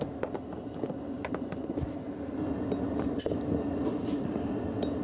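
Dry rice being scooped from a plastic storage container into a rice cooker's metal inner pot: grains rattling and pouring, with clinks and knocks of the pot and container lid. A steady low hum runs underneath.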